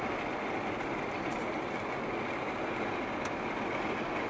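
Steady road and engine noise of a moving car, heard from inside the car as it drives along.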